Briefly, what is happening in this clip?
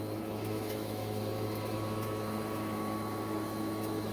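Kirby Heritage II upright vacuum cleaner running steadily with a hum, with scattered crunching clicks as it picks up grit and debris off a rug.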